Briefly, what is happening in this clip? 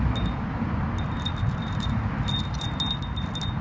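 Small metal-tube wind chime jangling and ringing in irregular clusters of strikes as a bulldog puppy chews and noses its hanging tubes.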